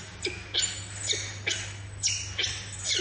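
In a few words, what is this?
monkey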